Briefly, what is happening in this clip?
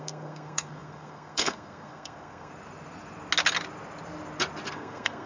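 Metal hand tools clinking and clattering as they are picked through in a metal toolbox: a scattering of sharp clinks, some in quick little clusters, with quiet gaps between.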